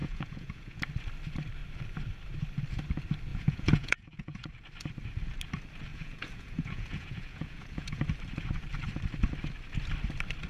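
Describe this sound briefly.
Mountain bike riding fast down a dirt forest trail: tyres rolling over the ground, with frequent sharp rattles and knocks from the bike over the bumps and wind rumbling on the microphone.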